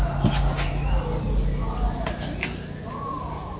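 Soft handling noises and faint clicks as fingers press a coil of wet clay onto the wall of a small clay teapot, over a steady low hum that fades about two and a half seconds in.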